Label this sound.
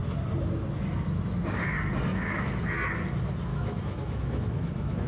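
bird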